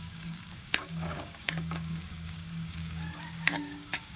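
Diced turmeric sizzling in oil in an aluminium wok, stirred with a metal spoon that scrapes and clinks against the pan several times. A low steady hum runs underneath.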